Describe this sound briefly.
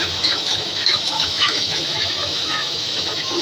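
Wire whisk stirring milk and sugar in a stainless steel saucepan, its wires ticking and clicking against the metal pan.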